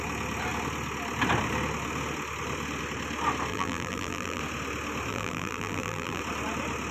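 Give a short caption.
JCB 3DX backhoe loader's diesel engine running steadily under load as the backhoe arm digs and moves broken brick rubble.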